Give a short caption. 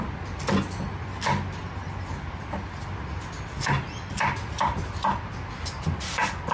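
Kitchen knife chopping a sweet potato on a wooden chopping board.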